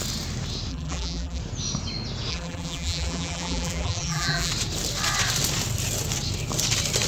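Dry, gritty sand-cement and pebbles shaken and sifted through a round wire grate by hand: a steady crackling patter of grit with small rattling clicks. Near the end a crumbly lump is broken apart in the hands. A bird calls several times in the background around the middle.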